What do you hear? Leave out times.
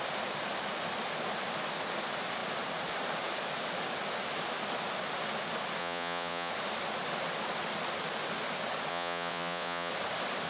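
Mountain stream rushing over mossy rocks in small cascades and waterfalls: a steady, even splashing.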